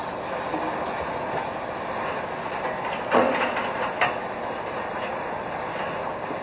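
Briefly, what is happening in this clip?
Steady running of heavy machinery at a bulk feed hopper.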